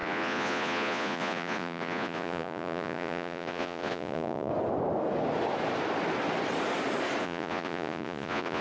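Ocean waves breaking on a shore: a rushing surf noise that eases off briefly about halfway through and then swells again.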